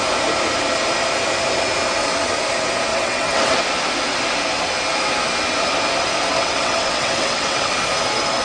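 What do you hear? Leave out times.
Steady fan noise from rack-mounted network equipment in a lab equipment room: an even hiss with several constant whining tones over it, unchanging throughout.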